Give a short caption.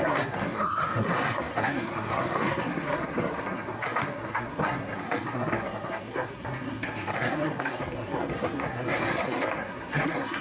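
Caterpillar 336 hydraulic excavator's diesel engine running steadily under load.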